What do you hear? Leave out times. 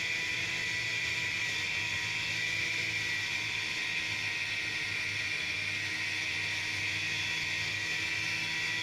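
Polaris Indy snowmobile riding along a trail at steady speed: its two-stroke engine and track running, heard from the rider's seat.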